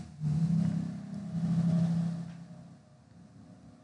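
A low, steady hum that swells to its loudest about two seconds in and fades away by three seconds, followed by near silence.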